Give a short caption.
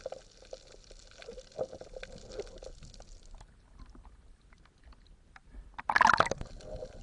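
Underwater sound picked up through a camera housing while spearfishing: a muffled wash of water movement with scattered sharp clicks and knocks.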